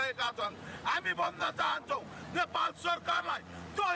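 A man shouting slogans in Nepali in short, forceful bursts, with a low steady hum underneath from about halfway through.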